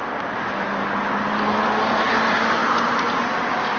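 Road traffic: a passing vehicle's noise swells up to a peak about two and a half seconds in, over a steady low hum.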